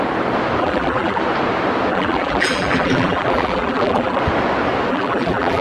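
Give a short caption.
A steady hiss of background noise, with a few light clinks and knocks from the metal top cap and fittings of a constant-head permeameter mould being handled and fitted.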